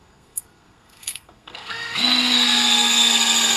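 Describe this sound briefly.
Cordless drill-driver driving a screw into wood.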